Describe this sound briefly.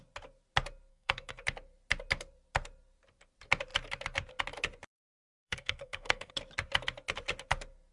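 Typing on a computer keyboard: fast runs of keystrokes broken by short pauses, with a few heavier single key strikes, over a faint steady hum.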